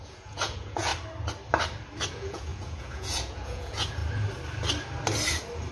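Steel spoon scraping and stirring coarse wheat and bajra flour as it roasts in ghee in a metal pan, in repeated strokes about two a second, over a steady low hum.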